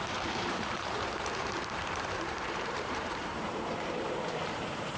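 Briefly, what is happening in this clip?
A Hornby OO gauge Terrier 0-6-0T model locomotive and its coaches running along model track, a steady whirring rumble of the motor and wheels.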